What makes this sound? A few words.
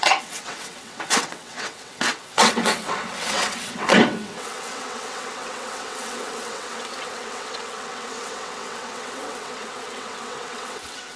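bees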